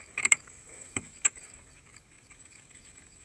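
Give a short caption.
Hand tools on a car's sway bar link: scattered light metallic clicks and knocks as the link is fitted.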